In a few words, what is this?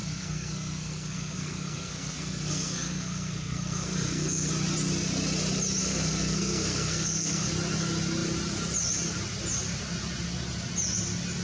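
engine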